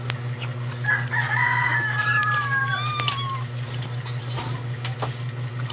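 A rooster crowing once, a call of about two and a half seconds that holds a note and then falls away at the end, over a steady low hum.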